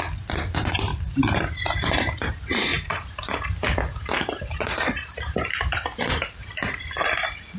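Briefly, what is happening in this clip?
Tabby cat chewing pieces of cooked veal: an irregular string of short smacks and clicks.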